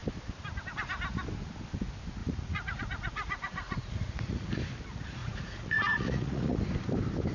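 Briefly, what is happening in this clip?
Birds calling in short runs of repeated honking calls, several times.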